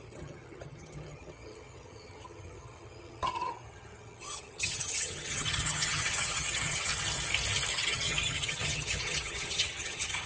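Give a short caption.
Kitchen tap running into a steel sink, the water spraying through a homemade plastic-bottle spray head and later pouring in a single stream.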